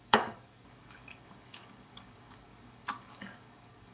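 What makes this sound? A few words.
ice in glass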